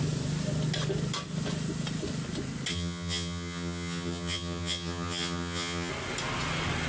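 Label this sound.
wok frying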